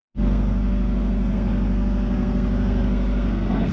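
Outrigger bangka boat's engine running loudly and steadily, a low drone that cuts in abruptly about a third of a second in. A voice begins near the end.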